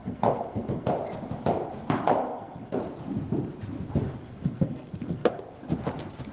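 Hoofbeats of a Morgan gelding trotting and cantering on sand arena footing, a steady rhythm of about one and a half strong beats a second.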